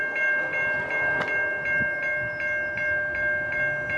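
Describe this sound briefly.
Freight train of tank cars rolling past, a steady rumble and clatter of wheels on rail.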